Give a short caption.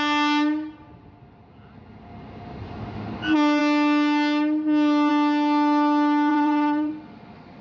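A WAP-7 electric locomotive sounds its horn on one steady note.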